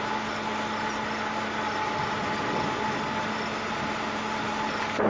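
A steady background hum with a faint even tone, then about five seconds in a single sharp clunk, like handling or a door shutting, that fades out within half a second.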